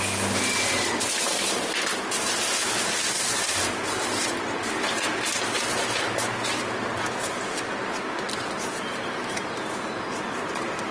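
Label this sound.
plastic bag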